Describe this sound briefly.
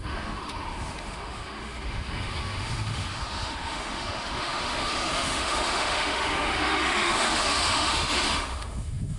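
Radio-controlled speedboat's motor running at speed as the boat circles, with the hull hissing through the water.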